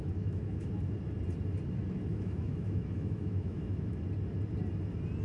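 Steady low cabin rumble of a Boeing 787-9 in flight, the noise of its Rolls-Royce Trent 1000 engines and the airflow heard from a window seat inside the cabin.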